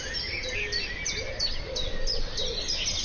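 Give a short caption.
Woodland birdsong: several birds singing at once, a busy mix of high trills and chirps with a lower repeated call underneath.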